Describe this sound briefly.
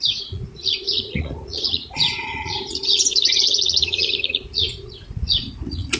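Songbirds chirping busily in quick repeated notes throughout.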